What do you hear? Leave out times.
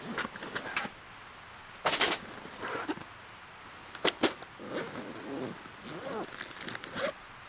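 Camping gear being handled and packed into a nylon backpack: sharp clicks and knocks of hard items and fittings, with fabric rustling in between.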